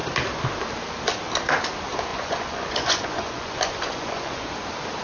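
Pen-style craft knife cutting through paper: faint, short scratchy clicks about once a second as the blade cuts out small leaf shapes.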